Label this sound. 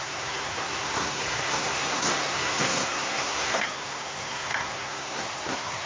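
rushing noise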